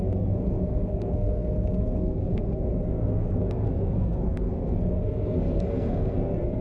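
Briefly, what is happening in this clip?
Interior sound of a 1997 Alfa Romeo GTV Twin Spark cruising at a steady speed. Its four-cylinder engine drones over a low road and tyre rumble, the pitch drifting slowly up and down.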